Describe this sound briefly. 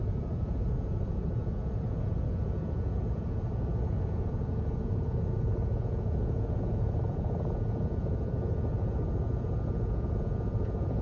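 Helicopter turbine engine and rotor running steadily on the ground, heard from inside the cabin.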